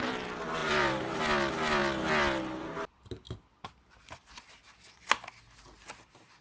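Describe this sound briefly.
Diecast toy car blister pack being opened by hand.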